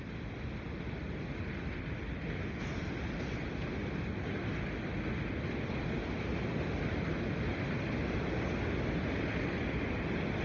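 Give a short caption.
New York City subway train rumbling along the steel elevated track as it pulls through and away from the station, with a steady high whine over the rumble.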